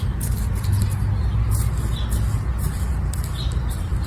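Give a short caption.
A small hand trowel poking planting holes in loose garden soil, with soft scraping, over a steady low rumble. Faint bird chirps come through now and then.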